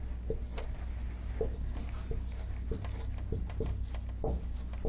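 Dry-erase marker writing on a whiteboard: a string of faint short taps and scratches, over a steady low room hum.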